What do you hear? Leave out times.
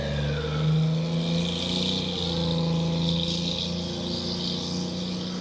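Fire tower ladder truck's diesel engine running as the rig pulls out and drives off.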